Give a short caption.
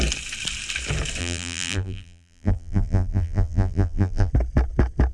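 Underwater ambience picked up through a diving camera: a steady hiss of the sea.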